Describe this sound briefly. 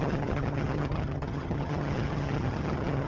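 Steady wind rush over the microphone of a motorcycle riding at highway speed, with the bike's engine and tyre noise under it as a continuous heavy rumble.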